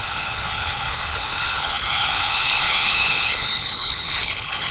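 Small electric motor and plastic gearbox of a toy RC tractor whirring steadily while hauling a trailer loaded with sand, with a thin, slightly wavering whine; it gets a little louder about two seconds in.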